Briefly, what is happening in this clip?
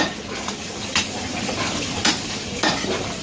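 Heavy butcher's cleaver chopping goat meat and bone on a round wooden chopping block.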